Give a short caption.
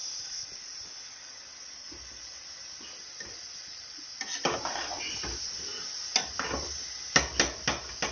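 Metal spatula scraping and knocking against an aluminium pot as rice is stirred, over a steady high hiss.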